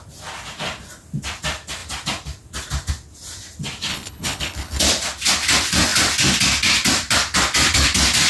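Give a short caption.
A trowel scraping and packing wet concrete into a wooden curb form in scattered strokes.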